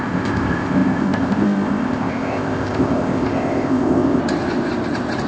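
Distant Airbus A321neo jet engines rumbling steadily as the airliner rolls out and slows down the runway just after touchdown, with a hum that rises in pitch partway through.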